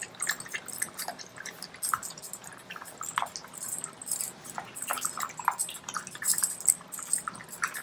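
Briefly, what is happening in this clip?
Cavalier King Charles spaniels eating from ceramic bowls: a steady run of irregular wet smacks and clicks of chewing and licking.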